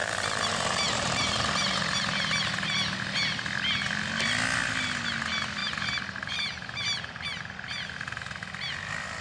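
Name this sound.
ultralight aircraft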